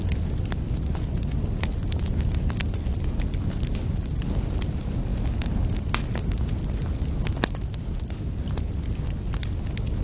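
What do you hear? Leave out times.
Fire roaring, with frequent sharp crackles and pops.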